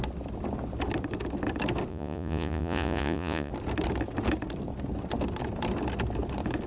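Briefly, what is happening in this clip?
Tramper electric off-road mobility scooter driving over a rutted chalk track: a continuous rumble of tyres and drive, with many small knocks and rattles as the scooter jolts over the ruts.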